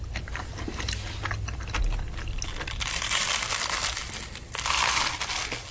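Close-up chewing for the first few seconds, then two long, crisp crunches as toasted garlic bread is bitten into, about three seconds in and again about five seconds in.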